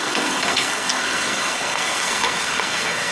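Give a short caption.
Wooden chopsticks stirring tomatoes and meat frying in an aluminium pot over a wood fire: a steady sizzle with scattered light clicks of the chopsticks against the pot.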